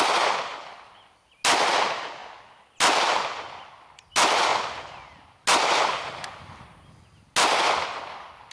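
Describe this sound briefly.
Smith & Wesson Equalizer 9mm pistol fired in slow aimed fire.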